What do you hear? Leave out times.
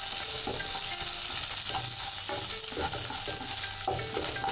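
A tempering of mustard seeds, dals, roasted chickpeas, ginger and chillies sizzling steadily in hot oil in a nonstick kadai. It is being stirred with a spatula that scrapes and taps against the pan in frequent short strokes.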